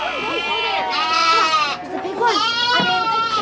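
Goats bleating: two long, wavering bleats, each well over a second long, one after the other.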